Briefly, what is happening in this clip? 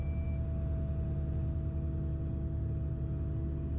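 Cat 304E2 mini excavator's diesel engine running steadily under hydraulic load, heard from inside the cab.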